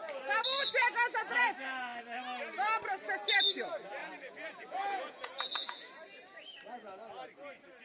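Several indistinct voices of players and spectators calling out and chattering at once across a football pitch.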